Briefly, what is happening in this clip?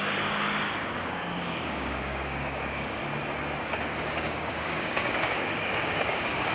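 Diesel multiple unit running through a station: a steady rumble of engine and wheels on the rails.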